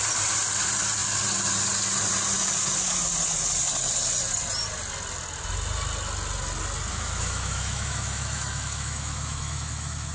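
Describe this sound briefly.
Tractor diesel engine running under load with a front-mounted reaper cutting standing wheat, growing louder as it comes close.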